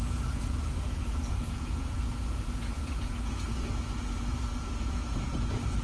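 Motor vehicle running: a steady low engine rumble with a constant hum.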